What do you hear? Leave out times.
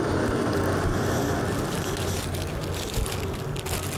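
Outdoor street ambience from a phone video played back over the room's speakers.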